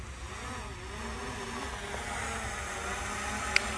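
DJI Mini 3 Pro quadcopter's propellers buzzing overhead, the whine wavering up and down in pitch and slowly getting louder as the drone is brought down. A single short, sharp tick near the end.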